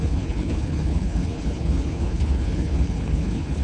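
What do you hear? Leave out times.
Steady low rumble and hiss of an indoor shooting range's ventilation system, with a faint hum running through it.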